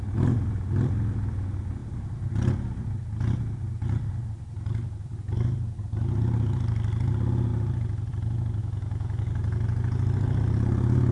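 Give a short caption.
Harley-Davidson Sportster 883's air-cooled V-twin engine running under way.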